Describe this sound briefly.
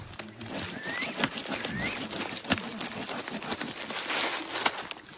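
Dry leaves rustling and crackling under handling.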